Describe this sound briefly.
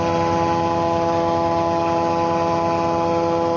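Masala (chilli) grinder pulverizer driven by a 2 HP Crompton electric motor, running at full speed and grinding dried red chillies into powder. It makes a steady, unchanging whine with several pitches layered over a low hum.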